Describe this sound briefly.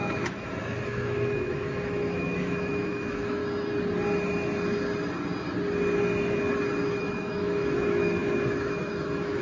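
Upright vacuum cleaner running on carpet.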